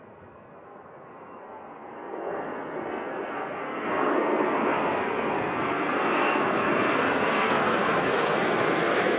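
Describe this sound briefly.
Boeing 747-400ER freighter's four jet engines at takeoff power as the plane climbs out overhead.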